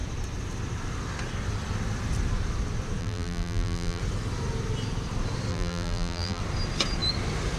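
Steady street traffic rumble, with one short click about six and a half seconds in.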